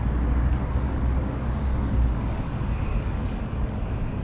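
City street traffic noise: a steady low rumble of a vehicle passing close by, with a faint high whine falling in pitch over the last two seconds.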